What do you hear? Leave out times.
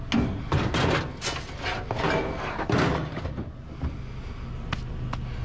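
Rusty scrap steel clanking and knocking as pieces are handled and tossed into a truck, many separate hits scattered throughout, over the low steady hum of an idling vehicle engine.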